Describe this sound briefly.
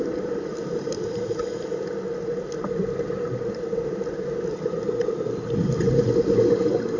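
Underwater sound of a scuba diver breathing through a regulator.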